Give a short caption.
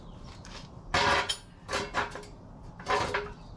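Steel jack stands clanking as they are set down on concrete and fitted up under the buggy's frame: a handful of sharp, ringing metal clanks.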